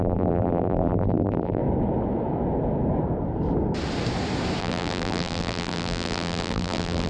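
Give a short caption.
Whitewater rapids rushing and churning around a kayak, a loud steady roar of water.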